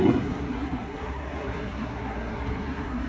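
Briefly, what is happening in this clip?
City street traffic.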